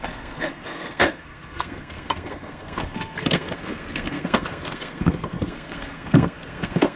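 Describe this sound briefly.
Irregular light clicks and taps of tiles, plastic tile-levelling clips and spacers being handled and adjusted.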